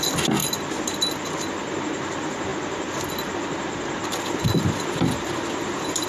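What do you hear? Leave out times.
Small bell on a cat's collar jingling on and off as the cat swats and grabs at a dangled toy, with a few thuds of its paws and body against the shelf.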